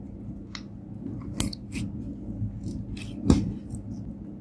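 Glitter-filled clear slime being kneaded and squeezed by hand, giving scattered sticky clicks and pops, the two loudest about two seconds apart. A low steady hum runs underneath.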